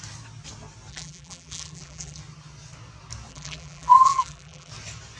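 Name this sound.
macaque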